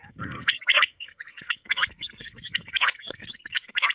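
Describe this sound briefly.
Common quail (batair) calls, a dense run of rapid, overlapping high chirping notes without pause, recorded as a lure call for netting quail.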